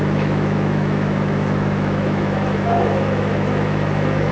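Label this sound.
machine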